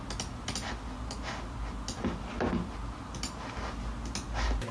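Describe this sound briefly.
Scattered, irregular clicks of a computer mouse and keyboard, faint, about a dozen in all.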